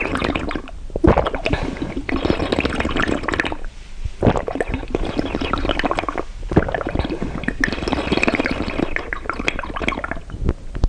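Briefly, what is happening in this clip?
Close-miked slurping and gulping of drinks.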